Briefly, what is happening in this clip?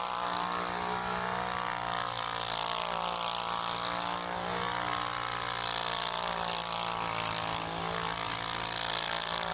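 Sport quad ATV engine revving up and down as the quad spins donuts and runs across snowy dirt. The pitch keeps rising and falling, with several sharp drops in engine speed.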